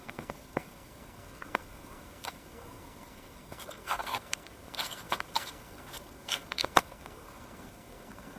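Handling noise as a hand and camera brush against crinkly foil insulation and a vinyl boot: scattered small clicks, a run of scrapes and crinkles in the middle, and one sharp click near the end.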